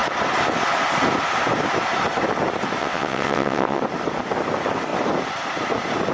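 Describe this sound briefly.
Diesel engines of fire trucks running steadily as the apparatus prepares to roll out.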